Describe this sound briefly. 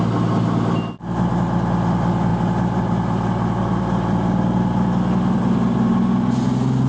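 CrossCountry Class 220 Voyager diesel multiple unit approaching and running into the platform, the steady hum of its underfloor Cummins diesel engines growing steadily louder as it nears.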